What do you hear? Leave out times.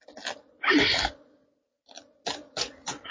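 Clear plastic wrap being pulled and torn off a bundle of new wooden hive frames, crinkling in several short bursts, with sharp clicks of the wooden frames knocking together.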